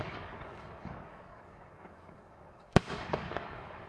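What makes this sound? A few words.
fireworks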